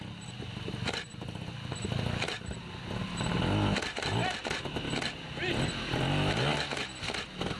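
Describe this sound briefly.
Trials motorcycle engine revving in repeated short bursts of throttle as the bike is ridden over rocks.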